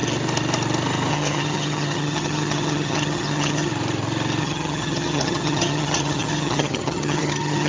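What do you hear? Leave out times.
Motorcycle engine running steadily at low speed in first gear over a rough dirt trail, with many small clicks and knocks from the ride.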